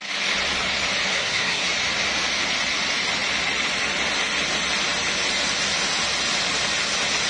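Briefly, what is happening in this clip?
Sawmill band saw running steadily while sawing a teak log: a loud, dense, continuous machine noise.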